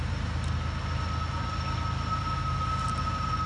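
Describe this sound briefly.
Diesel freight train approaching slowly with its brakes applied on wet rails: a steady low rumble.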